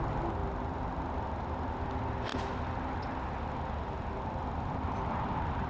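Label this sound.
golf shot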